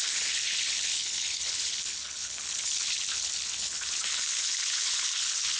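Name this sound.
frying food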